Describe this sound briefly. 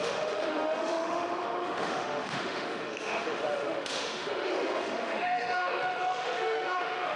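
Live game sound on an indoor basketball court: a basketball bouncing, with a few sharp knocks, over a background of voices from players and spectators.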